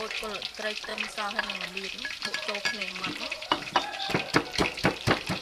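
Wooden pestle pounding lemongrass, shallots and garlic in a stone mortar: a quick run of hard knocks, about four a second, starting a little past halfway.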